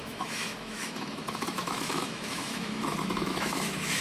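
Scissors cutting through folded paper in a run of short snips, the blades crunching and the paper rustling, over a faint steady hum.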